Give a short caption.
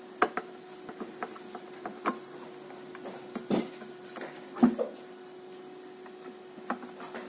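A screwdriver and small screws clicking, tapping and scraping against a metal mounting plate and the perforated metal cases of switching power supplies, in irregular clicks over a steady low hum.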